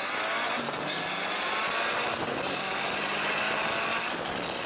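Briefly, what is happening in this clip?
Cars accelerating hard side by side on a wet road, a tuned turbocharged Mitsubishi Evo VI among them: engine notes climb in pitch through the gears under a loud rush of wind and spray.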